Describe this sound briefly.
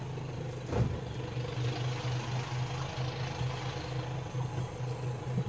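A river tour boat's motor running steadily, a low pulsing hum.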